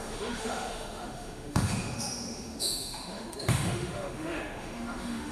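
Basketball bounced on a hardwood gym floor, three bounces about a second apart, echoing in the hall.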